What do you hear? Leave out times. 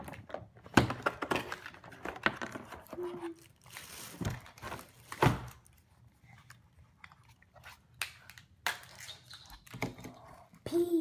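Crinkling of plastic packaging and wrappers with many sharp clicks and knocks as a boxed plastic toy boat is unpacked and handled on a table.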